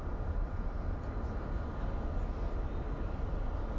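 Steady low rumble heard aboard a moving ship, strongest deep in the bass, with a faint hiss above it and quick flickers in loudness.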